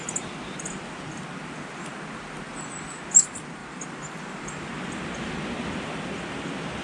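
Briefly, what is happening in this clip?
Steady outdoor hiss of wind with a few short, very high bird chirps scattered through.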